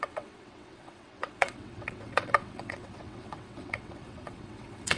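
Small, irregular plastic clicks and taps, about ten, as fingers press and seat the label on the Fishmate F14 fish feeder's timer dial, over a low rustle of handling.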